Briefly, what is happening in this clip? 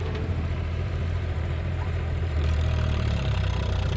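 Diesel engines of a Powertrac farm tractor and a JCB backhoe loader running. The tractor is working as it turns and pulls a trolley loaded with soil. The engine sound dips briefly early on.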